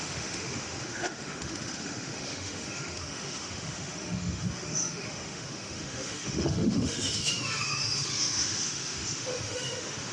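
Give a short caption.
Motor scooter riding through city traffic: a steady engine and road rumble.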